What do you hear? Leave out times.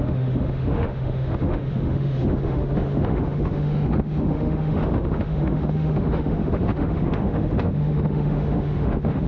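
Honda Gold Wing's flat-six engine running steadily at road speed, its note shifting a little with the throttle, under heavy wind noise on the microphone.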